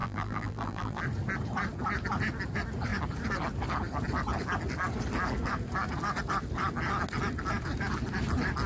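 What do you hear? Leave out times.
A large flock of Indian Runner ducks quacking continuously, many calls overlapping into a dense chorus.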